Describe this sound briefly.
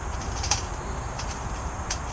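Small wood-burning camping stove crackling, with a handful of sharp, irregular pops.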